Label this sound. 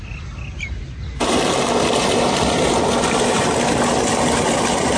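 water outflow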